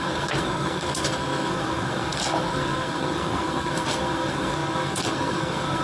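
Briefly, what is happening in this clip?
A handful of short clicks and taps as small arthroscopy instruments are handled and slipped into a plastic envelope, over a steady hum from running equipment.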